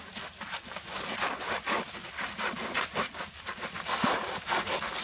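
Two young bull elephants sparring: an irregular run of scuffing, scraping and rustling as they shove each other on dirt and dry grass, with a few sharper knocks, the loudest a little after two and a half seconds in.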